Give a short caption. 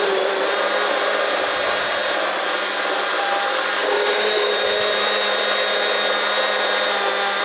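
Handheld immersion blender (stick mixer) running steadily, pureeing thick squash soup in an aluminium saucepan.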